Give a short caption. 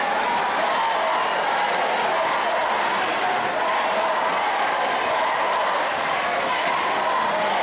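Crowd of spectators shouting and cheering, a steady din of many overlapping voices.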